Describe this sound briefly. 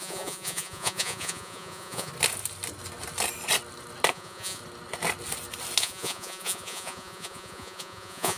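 Plastic bubble-wrap packaging crinkling, crackling and tearing as a parcel is unwrapped by hand, in irregular bursts of rustles and sharp crackles.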